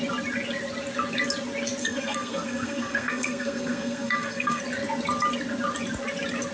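Lavender distillate dripping from the still's condenser into a glass essential-oil separator: irregular, quick plinks of drops landing in liquid. A steady low hum runs underneath.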